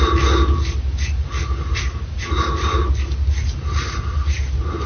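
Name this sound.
safety razor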